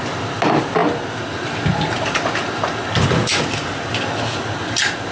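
Kitchen items being handled at a counter: two knocks close together about half a second in, then a couple of lighter clicks later.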